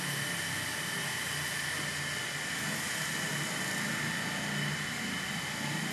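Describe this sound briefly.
Steady mechanical hum of running machinery.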